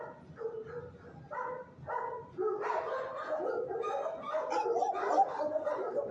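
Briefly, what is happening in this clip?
Dogs barking in a shelter kennel block, the barks coming fast and overlapping.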